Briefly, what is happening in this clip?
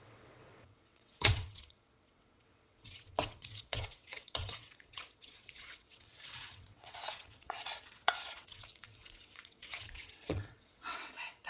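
A utensil stirring shelled cockles in spicy seasoning in a stainless steel mixing bowl.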